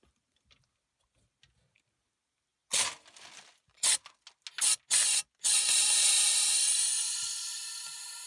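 Handheld 20-gram gas-cartridge drain gun blasting through a dirty condensate trap to flush it: a few short, sharp bursts about three seconds in, then one long hiss that slowly fades.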